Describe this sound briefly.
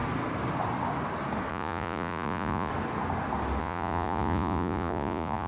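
City street traffic: cars and buses passing with steady road noise.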